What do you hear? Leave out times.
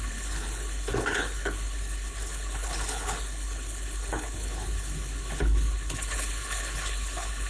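Peeled prawns (langostinos) frying in olive oil and garlic in a saucepan, with a steady sizzle. A few sharp knocks and clatters of a spatula and pot cut through it.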